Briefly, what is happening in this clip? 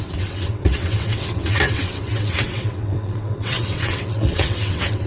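Steamed cassava being pounded and ground in a stainless steel bowl with a plastic-wrapped pestle (ulekan): irregular dull knocks against the bowl as the cassava is mashed smooth.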